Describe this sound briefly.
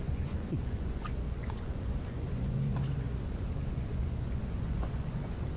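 Insects trilling steadily at a high pitch, over a low outdoor rumble and a few faint ticks.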